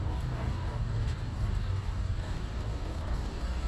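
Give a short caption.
Steady low rumble of outdoor ambience, with faint voices in the background.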